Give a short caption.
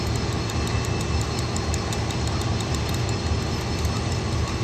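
KiwiRail DX-class diesel-electric locomotive's V12 diesel engine idling with a steady low rumble and hum, holding an even level throughout.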